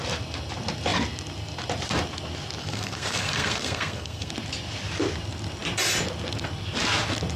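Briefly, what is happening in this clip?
Scattered light knocks and clinks with a few short rustling noises.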